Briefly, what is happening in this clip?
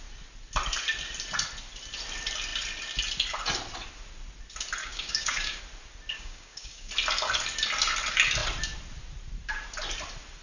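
Stream of urine splashing into an empty ceramic chamber pot, coming in several spurts with short breaks between them.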